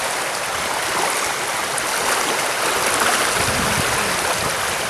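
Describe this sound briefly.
Steady rush of aqueduct water churning out below a concrete check structure's gates.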